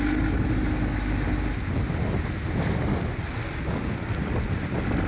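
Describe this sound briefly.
Small steel workboat's engine running under load as it tows a steel pontoon on a rope, with wind buffeting the microphone and water churning.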